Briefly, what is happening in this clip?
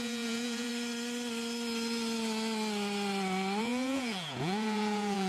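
Two-stroke gas chainsaw at full throttle, cutting deep into the trunk of a large tree during felling. The engine pitch holds high, dips and recovers several times.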